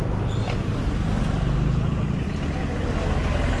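Steady low rumble of outdoor street noise, with voices in the background.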